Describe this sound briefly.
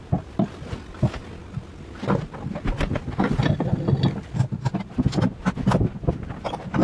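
Workshop clamping of a glued wood lamination.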